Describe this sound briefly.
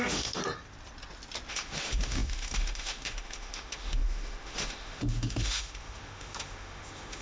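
Brick-trowel work in an opened-up wall: a string of sharp taps, clinks and scrapes as a steel trowel and bricks knock against brick and mortar.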